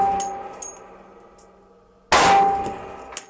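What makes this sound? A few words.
pistol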